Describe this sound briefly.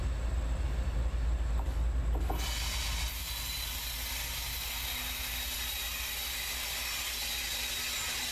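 Freight train of GE diesel locomotives passing close by on a curve.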